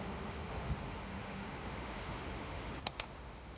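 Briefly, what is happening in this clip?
City street ambience: steady traffic noise from a road.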